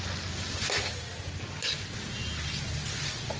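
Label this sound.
wok spatula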